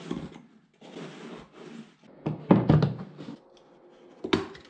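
Handling noises: rustling, then a cluster of knocks and thuds as a plastic canister is handled, and a sharp knock near the end.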